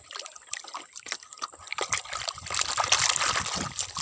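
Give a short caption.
Shallow muddy water splashing and sloshing around a plastic toy dump truck as it is pushed through it, coming in irregular swells.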